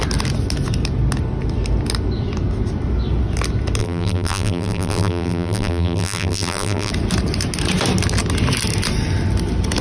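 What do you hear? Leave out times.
Foil wrapper of a Pokémon booster pack crinkling and crackling as it is cut open and handled and the cards are slid out.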